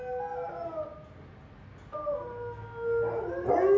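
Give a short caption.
Alaskan malamute howling.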